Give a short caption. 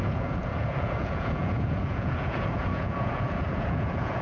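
Steady, continuous roar of a car pacing, at high speed, a sixteen-unit light-engine move of EMD and GE diesel locomotives working hard; the locomotives' engine rumble mixes with the car's road noise.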